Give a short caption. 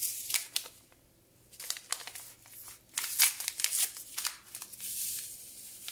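A small packet of vanilla sugar being torn open, crinkled and shaken out: faint rustling and a run of sharp little crackles.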